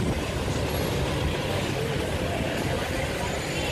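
Steady street traffic noise from a busy seafront road, with faint voices of passers-by.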